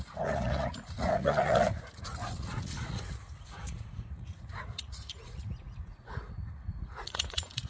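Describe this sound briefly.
Two dogs play-fighting and chasing each other.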